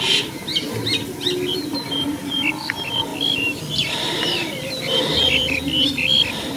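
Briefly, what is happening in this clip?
Small birds chirping in quick, short, high calls over a faint steady background hum.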